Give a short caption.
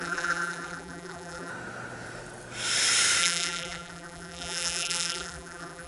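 Crompton Greaves industrial ceiling fan coasting down after switch-off, faint over a low steady hum.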